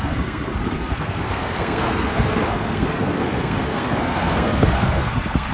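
Small sea waves breaking and washing up a pebble beach in a steady hiss, with wind rumbling on the microphone.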